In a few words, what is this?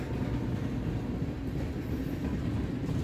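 freight train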